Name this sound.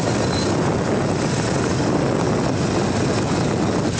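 vehicle ride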